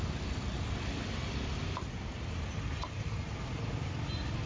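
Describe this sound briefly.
Steady low road-traffic rumble, with a few single sharp knocks of a cleaver chopping roast pork on a wooden chopping block.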